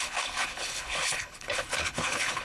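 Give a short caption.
Paper pages of a handmade book being folded and tucked in by hand: springy recycled coffee-cup paper rustling.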